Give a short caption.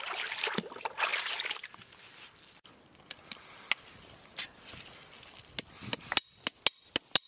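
Hot steel horseshoe quenched in a bucket of water.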